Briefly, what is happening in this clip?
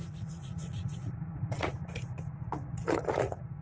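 Small scratching and scraping of a thin metal pick and a brush cleaning flux off a phone's circuit board.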